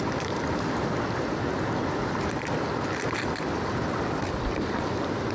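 Steady rush of river rapids, with a few faint clicks and one sharp knock about four and a half seconds in.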